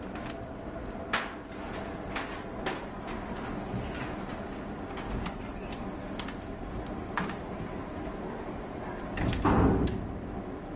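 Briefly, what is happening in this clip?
Kittens moving about a stainless-steel kennel: scattered light clicks and taps of paws and claws on the metal.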